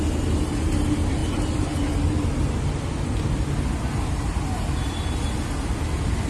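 Steady low rumble of road traffic, with faint engine tones in it. The sound drops out for an instant about six seconds in, where the recording is cut.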